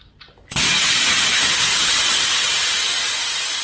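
Air hissing out of a high-pressure road bike tyre through its held-open valve as the tyre is deflated. The hiss starts suddenly about a second in and slowly weakens as the pressure drops.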